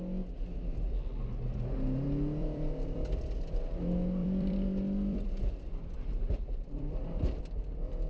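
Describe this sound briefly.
Honda CRX engine heard from inside the cabin, revving up and falling back again and again as the car accelerates and slows through the cones.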